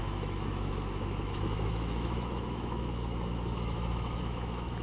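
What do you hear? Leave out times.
Rice combine harvester running: its engine and threshing machinery make a dense, steady mechanical noise.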